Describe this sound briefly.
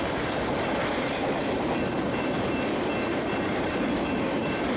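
Enclosed autorack freight cars rolling steadily past close by: a constant loud rumble of steel wheels on rail with a faint clickety-clack. A thin, steady high whine runs over it.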